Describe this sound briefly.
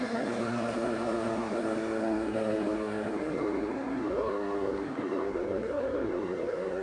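Sentry 20V2T dual-tone outdoor warning siren winding down after a short blast: its chord of two tones slowly falls in pitch and fades as the rotors coast to a stop.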